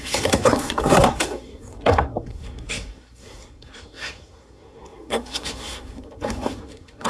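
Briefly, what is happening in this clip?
Cardboard packaging rubbing and scraping in irregular bursts as a plastic tool case is worked out of its box.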